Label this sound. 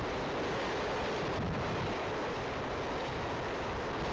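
freight train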